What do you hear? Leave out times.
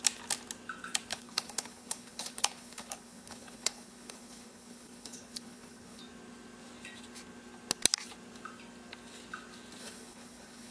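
Light clinks and taps of a ceramic mug and metal spoon on a wooden table over a steady low hum.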